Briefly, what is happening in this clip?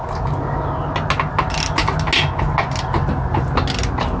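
Long-handled socket ratchet clicking in irregular strokes as it loosens the 13 mm main bearing cap bolts of an LS V8 block, with a few sharp metal clicks.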